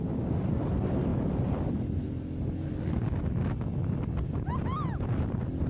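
Dirt bike riding along a trail with its engine running, heavily masked by wind buffeting the microphone. About four and a half seconds in there is a brief high call that rises and falls twice.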